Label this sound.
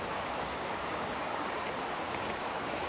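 stream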